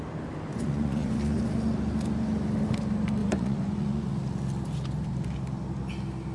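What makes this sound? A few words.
engine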